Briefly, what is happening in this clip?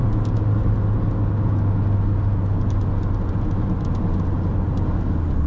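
Inside the cabin of a 2001 Mini One R50, its 1.6-litre four-cylinder petrol engine holds a steady low drone at highway speed under a constant wash of tyre and road noise.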